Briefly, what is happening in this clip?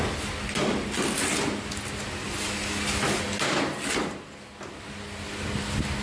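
Rolling pizza cutter slicing through a baked thin-crust pizza onto a metal pizza tray: a series of short, rasping strokes at irregular intervals, several of them loud.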